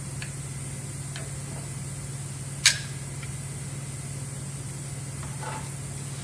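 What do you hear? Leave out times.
Hand caulking gun being worked while laying a bead of silicone: scattered sharp clicks and light knocks from the trigger and plunger rod and from handling the gun against the panel. A steady low hum runs underneath.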